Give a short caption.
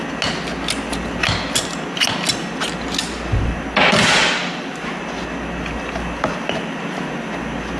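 Scattered light clicks and clinks of pliers and the oil filter knocking against the Tohatsu outboard's powerhead as the filter is worked out of a tight spot.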